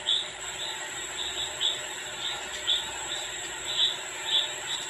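An insect chirping in short high bursts, about two a second, over a steady background hiss.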